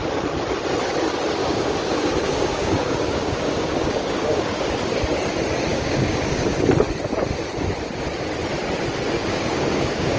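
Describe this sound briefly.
Sea surf breaking and washing over a rocky shore: a steady rushing of waves.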